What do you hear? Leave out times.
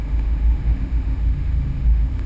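Low rumble inside the cabin of a Subaru BRZ rolling at low speed: its 2.0-litre flat-four engine running gently, with road noise and some wind buffeting on the microphone.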